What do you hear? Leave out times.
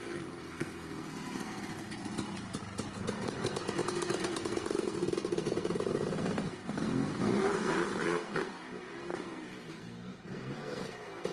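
1990 Kawasaki KX500's 500cc single-cylinder two-stroke engine with an FMF Gnarly expansion chamber, revving up and down hard.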